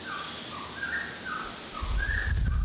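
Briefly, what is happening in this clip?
Wild birds singing.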